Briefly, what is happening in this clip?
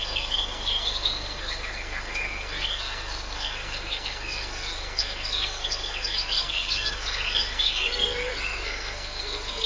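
Many songbirds singing at once, a dense mix of chirps and trills, with a low bird call hooting over and over beneath them for long stretches.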